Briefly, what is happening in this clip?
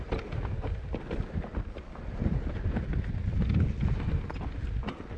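Mountain bike riding down a dirt forest trail: tyres rolling over dirt and roots, the bike rattling and clattering over bumps, with wind rushing over the microphone.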